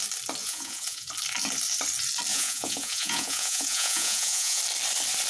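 Curry leaves and whole spices (cumin, cinnamon, cloves, cardamom) sizzling in hot oil in a kadai for a tempering, stirred with a wooden spatula that knocks and scrapes against the pan. The sizzle grows louder from about two seconds in.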